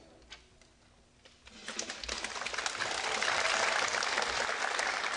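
Audience applause: after a short lull, clapping starts about two seconds in and builds to full, steady applause.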